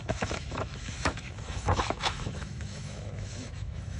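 Pages of a hardcover art book being turned by hand: paper rustling, with several sharp flaps and taps over the first two and a half seconds.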